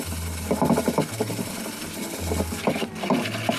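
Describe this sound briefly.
Tap water running into a stainless steel sink while a copper pan is scrubbed with a copper scouring pad, with short scrapes and knocks of the pan.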